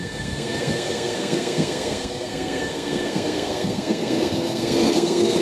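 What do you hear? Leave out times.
Nankai electric train running on the track at the station.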